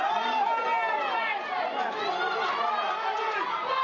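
Football crowd of many voices shouting and calling out at once, rising in excitement as an attacker runs through on goal.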